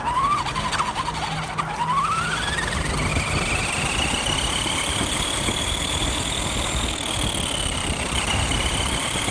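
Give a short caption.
Electric RC car running at speed.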